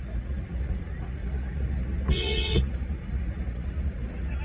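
A vehicle horn honks once, briefly, about halfway through, heard from inside a car over a low rumble. Near the end a goat starts bleating.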